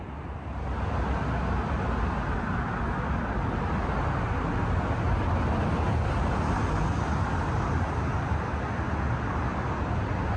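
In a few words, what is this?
traffic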